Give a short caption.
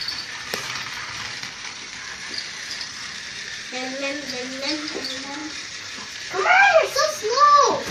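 A battery-powered toy train running along plastic track with a steady, faint high whir and light ticking.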